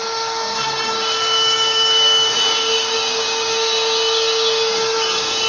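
Router motor on a small benchtop CNC machine running with a steady whine as its quarter-inch straight bit cuts through quarter-inch cherry plywood.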